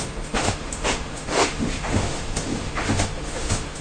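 A comb drawn again and again through a long clip-in hair extension, giving faint, quick brushing strokes about two or three a second as it works through hair that tangles badly.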